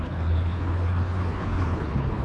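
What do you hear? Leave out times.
Road traffic: vehicle engines running.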